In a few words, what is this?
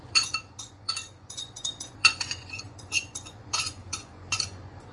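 fork and bowl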